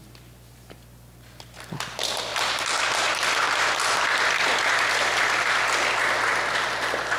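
Audience applauding. After about two seconds of quiet, the clapping starts, swells, and dies away near the end.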